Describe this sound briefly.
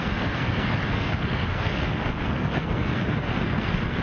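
Steady, loud wind noise buffeting the microphone of a camera on a horse galloping across a field, the rush of air from the horse's speed.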